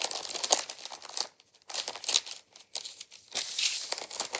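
Parchment paper crinkling in short, irregular rustles with brief pauses as it is lifted and folded to turn up the edges of pastry dough.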